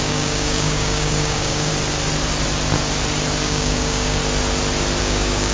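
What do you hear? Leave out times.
Steady hiss with a low mains hum made of several steady low tones.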